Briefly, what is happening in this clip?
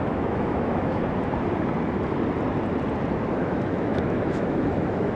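River water running fast over a concrete ledge, a steady, even rush.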